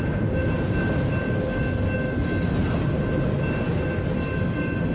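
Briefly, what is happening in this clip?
A long freight train of autorack cars rolling steadily past a road crossing: a continuous rumble of wheels and cars, with a few steady high-pitched tones running under it.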